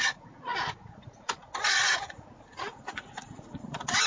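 Wooden backyard swing set creaking in short bursts, about once a second, as the swings go back and forth.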